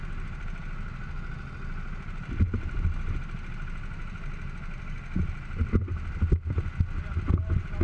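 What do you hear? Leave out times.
Go-kart engines idling in a pit-lane queue, a steady drone.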